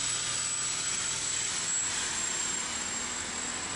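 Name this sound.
truck engine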